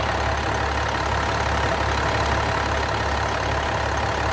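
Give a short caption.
International DT530 8.7-litre inline-six turbo diesel idling steadily, heard up close in the engine bay.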